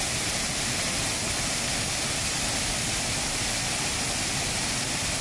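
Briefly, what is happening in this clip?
Keila waterfall's broad curtain of water rushing steadily over its ledge into the pool below, a constant hissing roar of water that does not change.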